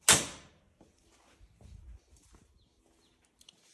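A single sharp bang about a third of a second in, typical of the side-by-side's door being shut, ringing briefly; a few faint low thumps follow about two seconds in.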